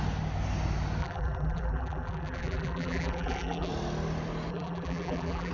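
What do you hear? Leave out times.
Street traffic.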